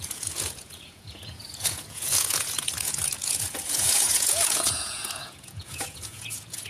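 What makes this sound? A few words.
handling noise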